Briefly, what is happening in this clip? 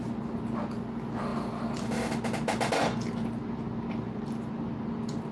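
Mouth sounds of a man eating pizza.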